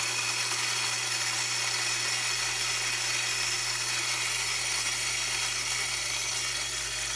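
Small Jericho-type electric flat-burr coffee mill with a direct-drive motor, switched on and grinding coffee beans: a loud whirring grind over a low hum. It sounds very uneven as it comes up to speed, and the host takes the burrs to be spinning very fast because there is no gearing.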